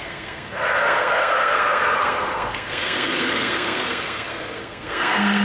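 A woman's audible breathing up close: two long breaths of about two seconds each, then a short voiced hum near the end.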